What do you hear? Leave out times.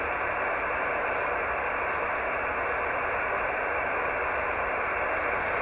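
Steady receiver hiss from an Icom IC-910H transceiver on 432 MHz SSB, sharply cut off in pitch by the radio's narrow audio passband. This is the band noise heard while listening for weak moonbounce (EME) JT65 signals, which lie buried in it.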